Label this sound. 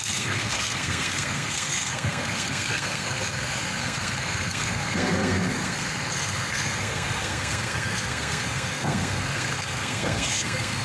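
ambient noise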